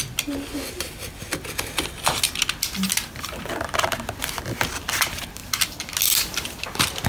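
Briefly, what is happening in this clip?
Paper pad being handled and a gold-foil sheet pulled out of it: intermittent crinkling and rustling of paper, with light taps and clicks.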